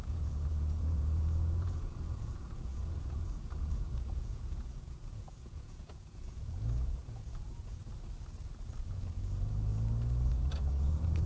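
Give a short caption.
Car engine and road rumble heard from inside the cabin.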